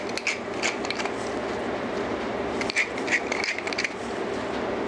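Wooden pepper mill being twisted by hand, grinding black pepper with a run of quick, irregular crunching clicks.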